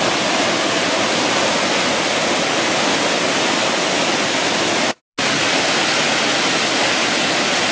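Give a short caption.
The Krimml Waterfalls, heavy white water falling and crashing into a rocky pool.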